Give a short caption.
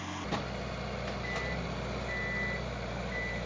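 Skid steer loader's engine running steadily while it works a bale clamp.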